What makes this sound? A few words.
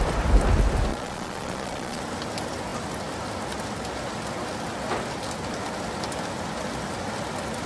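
thunderstorm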